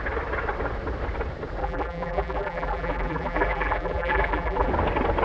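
Moki radial engine of a giant-scale RC Focke-Wulf Fw 190 running at low throttle as the model lands and rolls out on grass, a rapid, uneven firing patter over a steady low rumble.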